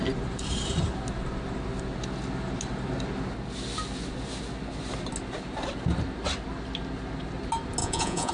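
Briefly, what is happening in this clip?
A stand mixer's wire whisk knocking and clinking against a stainless steel mixing bowl.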